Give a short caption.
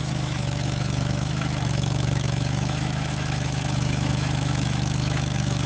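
Ditch Witch Zahn R300 trencher's Kohler Command Pro two-cylinder gas engine running steadily at a constant speed.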